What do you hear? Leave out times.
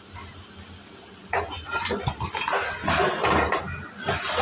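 Perforated steel skimmer scraping and clinking against a metal kadai at irregular moments.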